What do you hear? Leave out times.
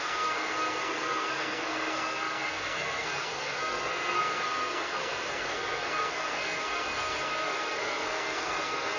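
Handheld electric hot-air blower (soprador) running steadily on its cold-air setting, a broad rushing hiss with a high motor whine, blowing across a wet liquid floor coating to drag the pigment.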